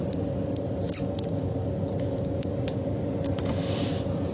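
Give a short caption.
Concrete pump truck running at a distance as a steady low machine hum. Scattered small clicks come over it.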